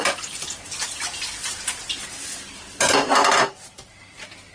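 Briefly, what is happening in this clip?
Dishes clattering in a galley sink as they are handled for washing: crockery knocking against a stainless bowl and the sink. It goes in bursts.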